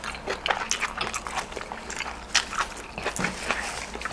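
Close-up eating sounds of people chewing sausages in buns: many small wet mouth clicks and smacks, with a bite into a sausage near the end.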